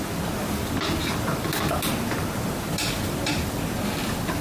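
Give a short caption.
A handful of sharp, irregular clicks and ticks from hands working the pendant light's ceiling canopy and its hanging fitting as the fixture is screwed further up into the ceiling.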